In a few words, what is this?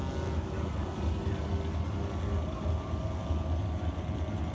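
race car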